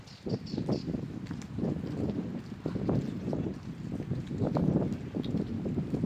Soundscapes > Nature
bird singing and wind